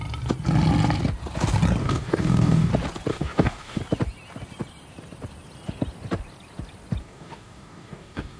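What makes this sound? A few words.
lioness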